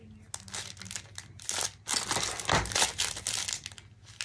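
Clear plastic packet crinkling as it is handled, in short irregular bursts, the loudest a little past the middle.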